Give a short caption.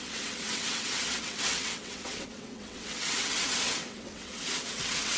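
Shredded Easter grass rustling as handfuls are pulled apart and shaken down into a fabric-lined basket, in several uneven swells of crackly rustle.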